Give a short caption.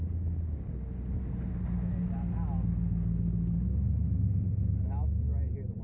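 Boat motor running steadily while under way, with wind noise on the microphone.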